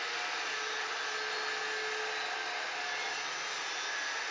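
4.5-inch angle grinder with a 1/8-inch cut-and-grind disc grinding steadily into a steel weld seam, gouging out a line of incomplete fusion.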